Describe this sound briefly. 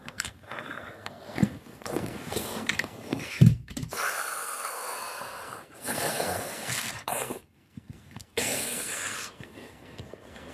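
Close handling noise: hands moving and scraping against a toy train and the recording device right at the microphone, in irregular rustling rushes with short breaks.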